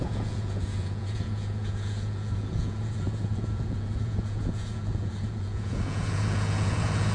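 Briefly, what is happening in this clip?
John Deere 8100 tractor's six-cylinder diesel engine working under load with a steady low drone, pulling an eccentric disc harrow whose discs hiss and rattle through the soil.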